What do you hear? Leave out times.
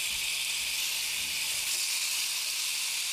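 Seasoned lamb chops sizzling steadily in hot corn oil in a frying pan, with a few faint taps of metal tongs as the chops are laid in.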